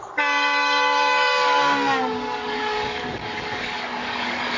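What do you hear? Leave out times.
Diesel locomotive rumbling closer.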